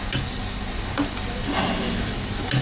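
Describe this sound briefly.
Sharp little clicks and ticks of a small screwdriver working at the tiny non-iron screws that hold a DVD player's spindle motor in its plastic mechanism.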